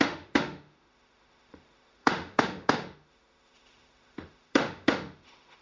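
Hammer blows driving a part snugly into place on a PVC pipe shower tank. They come in quick groups: three, then three more, then a light tap and two more, each a sharp knock with a short ring.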